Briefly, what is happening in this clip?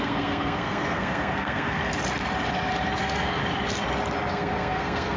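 Steady urban outdoor background.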